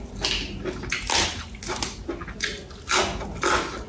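Close-up eating sounds: a person biting and chewing crisp fresh raw vegetables. A run of short crunches comes through, the loudest about a second in and again near the end.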